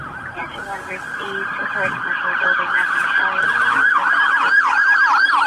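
Fire truck siren yelping in fast rising-and-falling sweeps, several a second, growing louder as the truck approaches and passes, heard from inside a car.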